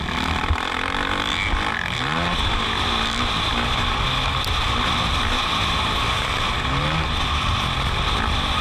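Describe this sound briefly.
Motocross bike engine revving hard, its pitch repeatedly rising and falling as the throttle is opened and shut, with several brief drops in level. Under it runs a heavy low wind rumble on the microphone.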